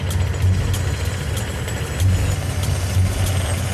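Metal-spinning lathe running with a steady low hum and recurring louder swells, a hand-held spinning tool being pressed against the 18-carat gold cup blank turning on the chuck.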